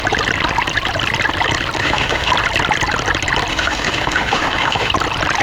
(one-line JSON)
{"title": "Lithuania, Utena, on the first ice", "date": "2012-01-17 15:25:00", "description": "contact microphone on the first ice in the rivers turn", "latitude": "55.50", "longitude": "25.54", "altitude": "136", "timezone": "Europe/Vilnius"}